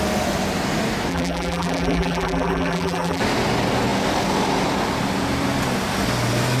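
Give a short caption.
Steady street traffic going by.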